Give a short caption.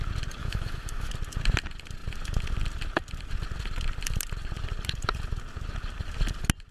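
Mountain bike riding down a rough, stony dirt trail: heavy wind rumble on the microphone with many quick clicks and rattles from the tyres over stones and the bike's chain and frame.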